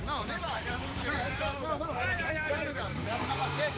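Several men talking and calling out over one another, with a motorcycle engine running steadily underneath.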